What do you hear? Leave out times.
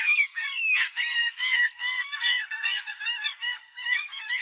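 A flock of seagulls calling, many cries overlapping densely.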